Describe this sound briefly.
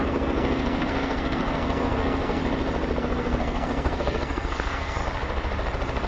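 Robinson R44 helicopter in a low hover, its rotor beating and its six-cylinder Lycoming piston engine running steadily.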